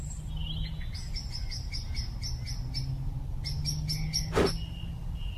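Birds chirping in a run of quick, evenly spaced high notes, about four or five a second, then a second shorter run, over a low steady hum. A single sharp click just after the second run is the loudest sound.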